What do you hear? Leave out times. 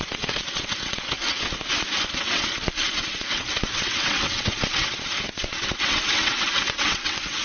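Stick-welding arc from a Spark 400 MMA DC inverter welder burning a No. 8 electrode.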